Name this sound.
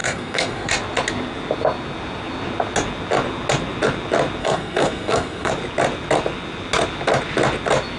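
carving chisel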